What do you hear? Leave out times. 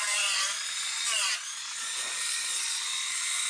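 Dremel rotary tool with a sanding drum grinding away a plastic RC car chassis: a high whine whose pitch sags and rises as the drum is pressed in and eased off.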